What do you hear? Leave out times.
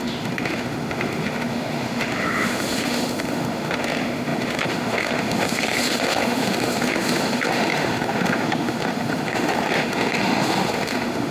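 A child's small bicycle rolling through shallow puddles on asphalt.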